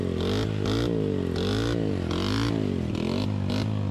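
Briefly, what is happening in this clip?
Dirt bike engine revved up and down again and again, its rear wheel spinning and throwing mud: the bike is stuck in deep mud.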